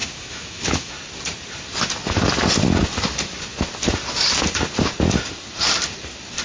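A cat eating dry food and moving about on a tile floor: faint, scattered crunches and small clicks, with a denser run of crunching about two and a half seconds in.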